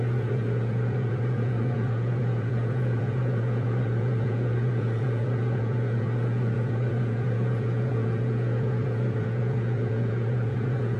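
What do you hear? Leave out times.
A steady, unchanging low hum with a faint hiss over it.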